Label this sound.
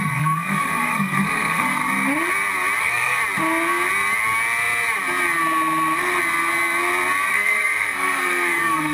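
race car engine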